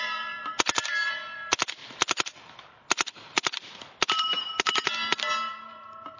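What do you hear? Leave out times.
A string of quick gunshots in short clusters, each hit making steel targets clang. The plates ring on at several different pitches between the shots.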